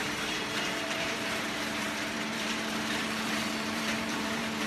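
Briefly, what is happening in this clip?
Fully automatic horizontal hydraulic baling press running.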